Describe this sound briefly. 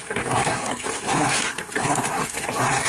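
Water sloshing and splashing rhythmically in a washing-machine tub as a hand swishes back and forth under the surface.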